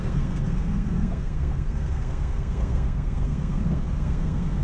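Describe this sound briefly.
Cabin noise inside a Tesla Model 3 Mid Range RWD at track speed: a steady, loud rumble of road and wind noise.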